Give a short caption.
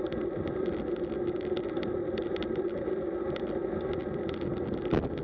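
Steady rush of wind and tyre noise from a camera mounted on a road bike riding at about 38 km/h.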